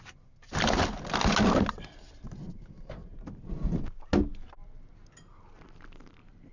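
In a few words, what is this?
drink can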